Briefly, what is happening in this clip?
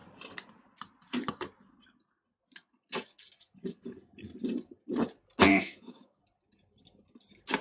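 Plastic fan frames and a metal radiator being handled and pressed together: irregular clicks, knocks and scraping.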